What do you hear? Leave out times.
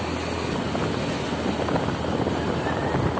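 Motorcycle riding on a road: the engine running under heavy wind noise on the microphone.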